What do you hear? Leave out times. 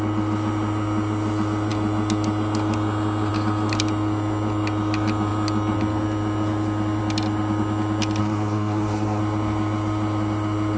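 Small ultrasonic cleaner running with coins in its water bath: a steady electric buzz over a faint hiss.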